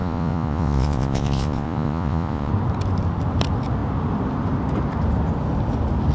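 A few light clicks and scrapes of a flathead screwdriver picking grease and debris from around a grease fitting on a steel wheel-lift crossbar, over a steady low hum.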